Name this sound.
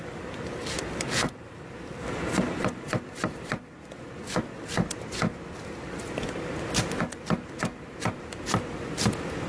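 torch, knife chopping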